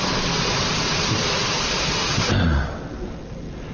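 A steady hiss that drops away about two and a half seconds in, leaving faint room tone.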